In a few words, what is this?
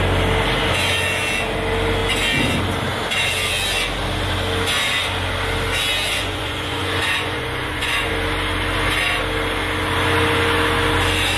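scraping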